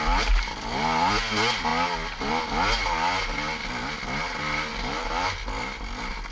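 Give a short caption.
GasGas EC 250 two-stroke enduro engine revving hard and unevenly on steep climbs, its pitch rising and falling with the throttle.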